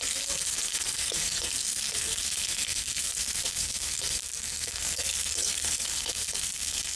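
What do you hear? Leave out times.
Sliced onions sizzling in hot oil in a metal kadai, with a flat metal spatula scraping and tapping the pan in many short strokes as they are stirred.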